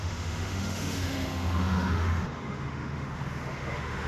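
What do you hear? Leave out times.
Road traffic passing close by: cars and motorbikes whoosh past one after another in rising and falling swells.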